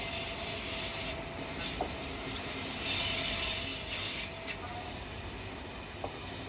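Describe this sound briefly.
Train wheels squealing on the rails as a train moves through a station.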